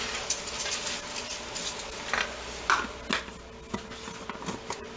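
Seasoned salt shaken from its shaker bottle onto raw chicken wings: a run of quick light taps and pattering. Near the middle come two sharp knocks about half a second apart, the loudest sounds, over a faint steady hum.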